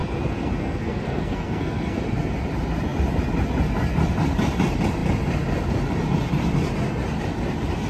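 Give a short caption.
A CSX freight train's cars rolling past at trackside, the wheels clattering over the rail joints in a steady clickety-clack.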